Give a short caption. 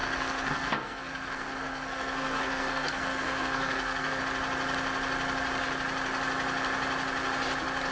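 Powermatic 3520 wood lathe spinning a walnut bowl held on a vacuum chuck, with the vacuum pump running: a steady mechanical hum.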